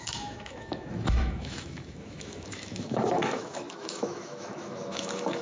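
Small clicks and taps of plastic model-car wheels and a thin metal axle rod being handled and fitted together, with one sharper knock about a second in and a brief run of quick clicky scraping near the middle.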